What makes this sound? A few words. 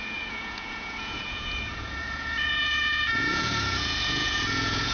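fire engine siren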